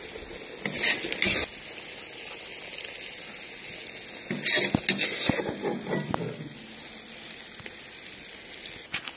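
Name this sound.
frying food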